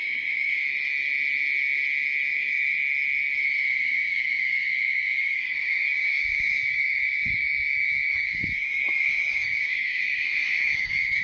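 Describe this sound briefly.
Dense chorus of crickets, a steady high trill that runs unbroken.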